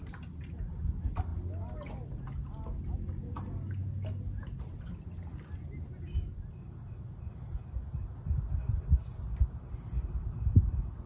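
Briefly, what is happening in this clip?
Late-summer insect chorus: crickets chirping in a fast, even pulsing trill.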